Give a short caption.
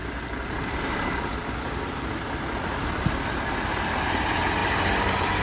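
Diesel semi-trailer truck pulling a container trailer drives off at low speed. Its engine rumble grows louder as it approaches and passes close.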